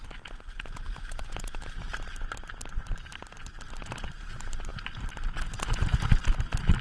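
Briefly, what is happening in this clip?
Mountain bike riding fast down a rocky trail.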